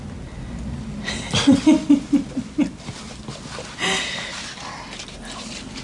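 A toddler's voice: a quick run of about six short pitched sounds, giggle-like, then a breathy huff about four seconds in.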